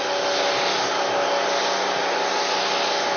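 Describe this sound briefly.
Humbee WE-H1900 pressure washer running steadily. Its pump motor hums at one constant pitch under the loud hiss of the water jet spraying a rubber floor mat.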